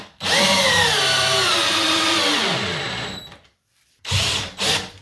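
Power drill driving a long Torx screw through wooden cabinet face frames into a pilot hole, its motor pitch sinking steadily as the screw draws in and tightens, then stopping. After a short pause come two brief blips of the trigger, and near the end the drill runs again, starting the next screw.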